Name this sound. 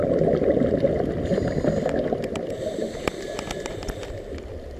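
underwater ambience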